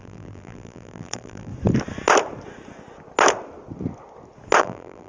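Four gunshots fired at a steady pace, a little over a second apart, beginning about one and a half seconds in.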